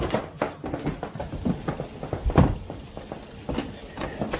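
A quick, irregular run of knocks and taps, with one louder thud about two and a half seconds in.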